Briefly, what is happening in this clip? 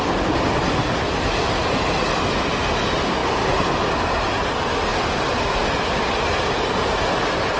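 An electric train passing close at speed.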